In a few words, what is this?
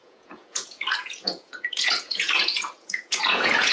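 water splashing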